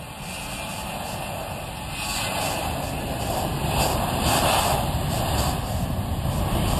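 Airbus A320's twin turbofan engines at high power as the airliner rolls down the runway past the listener, a steady rushing jet noise that grows louder and peaks in the second half.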